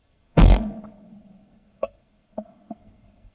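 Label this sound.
shotgun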